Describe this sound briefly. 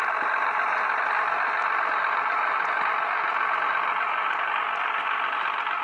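Model class 03 diesel shunter's DCC sound decoder (Wheeltappers sound file) playing diesel shunter engine sound through the loco's small speaker as it pulls away with a train of wagons.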